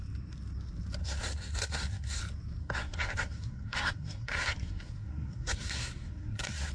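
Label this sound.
scraping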